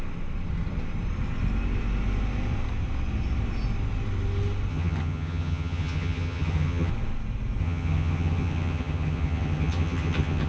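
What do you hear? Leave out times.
Class 840 RegioSpider diesel railcar running along the track: a steady low rumble with frequent sharp clicks and knocks from the wheels and bogie.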